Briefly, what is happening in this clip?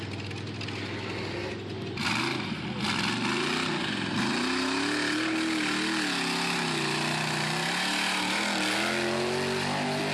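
Suzuki Samurai mud truck with a swapped-in Chevy V8 revving hard through a mud bog pit.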